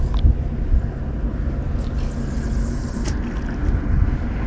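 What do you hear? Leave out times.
Steady low engine drone with a constant hum, with a few light clicks and knocks on top.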